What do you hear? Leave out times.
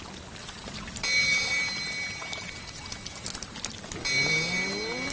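Water dripping from melting icicles: sparse drops that land with a bright, ringing plink, three of them standing out, with a few short ticks of smaller drips in between.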